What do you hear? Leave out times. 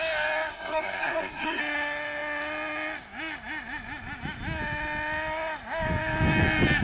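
A 1:8 scale Carson Specter RC buggy's motor running with a high, buzzing note. Its pitch holds for stretches and wobbles up and down several times as the throttle is worked through drifts.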